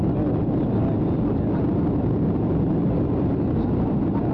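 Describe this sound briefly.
Steady, low-pitched cabin noise of a Boeing 737-800 on final approach, heard from a seat over the wing: its CFM56-7B jet engines and the airflow over the extended flaps.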